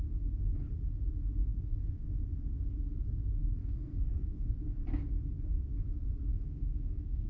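Steady low rumble of a cruise ship's machinery heard inside a cabin, with a few faint short clicks about a second in, near the middle and near the end.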